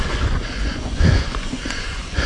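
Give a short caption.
Mountain bike riding down a dirt singletrack: tyres rolling over loose dirt, with scattered knocks and rattles from the bike over bumps and wind buffeting the microphone in uneven gusts.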